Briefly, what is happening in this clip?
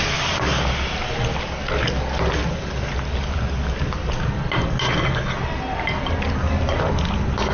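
Spoon stirring chicken in a pot of curry just after water is added, knocking against the pot several times.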